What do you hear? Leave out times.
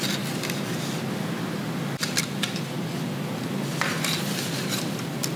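A steady low rumble, with the rustle of canvas and leather straps being handled and a few small clicks from a metal strap buckle over it.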